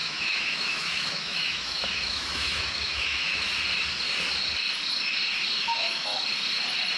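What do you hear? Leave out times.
Night insects chirping in a dense, steady chorus of fast even pulses, with a few faint clicks scattered through it.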